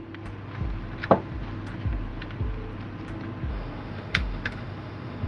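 A few light clicks and taps from hands handling an opened laptop's cables and connectors, the loudest about a second in and two quicker ones just past the middle, over a steady low hum.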